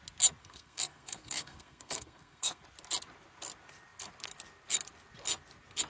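Ratchet wrench with a 14 mm socket loosening a seatbelt anchor bolt: the pawl clicks in short, evenly spaced bursts about twice a second as the handle is swung back and forth.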